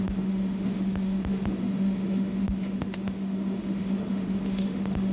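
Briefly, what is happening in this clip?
Mack LR Heil split rear-loader garbage truck running, heard through a closed window as a steady hum. Sharp knocks and clatters come at irregular moments over the hum.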